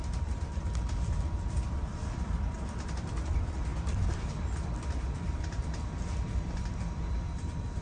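Bus running along the road, heard from inside the passenger saloon: a steady low rumble of engine and road noise, with a faint steady whine above it.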